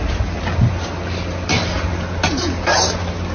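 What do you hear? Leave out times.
Metal slotted spoon stirring and scraping around a wok of sizzling, saucy chicken masala.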